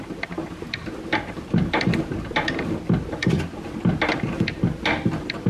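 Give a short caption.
Screwdriver turning a screw into a graphics card's metal mounting bracket on a steel PC case.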